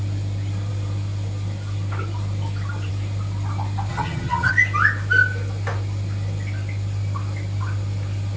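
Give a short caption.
Steady low hum of aquarium equipment.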